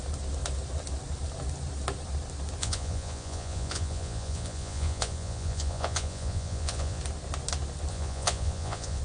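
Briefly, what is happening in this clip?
Wood fire burning in a stove's firebox, crackling with irregular sharp pops over a low steady rumble.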